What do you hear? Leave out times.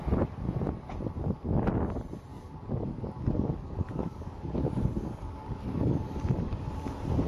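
Wind buffeting the microphone of a camera mounted on a slowly moving ride, an irregular gusty low rumble with rattly flutter throughout.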